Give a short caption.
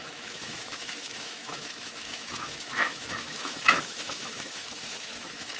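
An onion and spice mixture sizzles in a frying pan as cut okra is added to it by hand, with scattered knocks and clatters of pieces landing in the pan.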